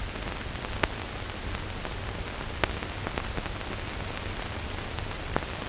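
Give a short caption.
Steady hiss and low hum with no recorded sound: the noise floor of a silent newsreel film transfer.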